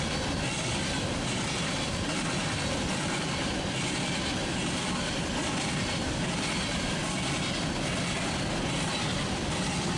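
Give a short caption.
Freight train of coal gondola cars rolling steadily past, a continuous loud rumble of steel wheels on the rails with faint, regular clicking of wheels over the track.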